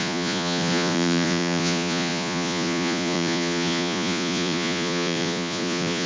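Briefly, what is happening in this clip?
Round-stick (dowel) machine for broom and shovel handles running steadily: an even rushing noise with a constant motor hum underneath.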